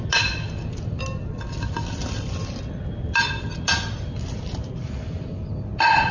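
Metal spoon and plate clinking against a glass bowl as fried potato pieces are pushed off the plate into it: about five sharp, ringing clinks spread through, with quiet between.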